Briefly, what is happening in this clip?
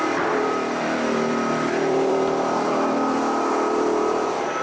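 Electric floor sander running steadily on bare wooden floorboards, a constant motor hum with a high whine whose pitch wavers slightly as the machine is worked back and forth.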